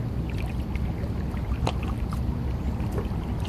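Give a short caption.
Calm sea lapping against shoreline rocks over a steady low rumble, with a few short sharp clicks.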